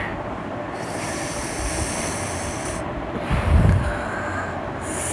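Wind buffeting the microphone, with a stronger gust about three and a half seconds in.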